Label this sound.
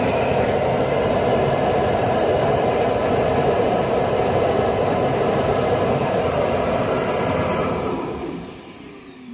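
vacuum motor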